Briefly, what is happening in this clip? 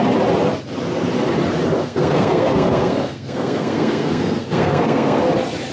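Carpet cleaning wand on a truck-mounted extraction machine, its vacuum rushing in strokes across the carpet.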